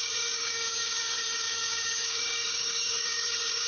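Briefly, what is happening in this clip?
Small handheld high-speed rotary tool running steadily with a constant high whine as it works rust off a chrome moped luggage rack.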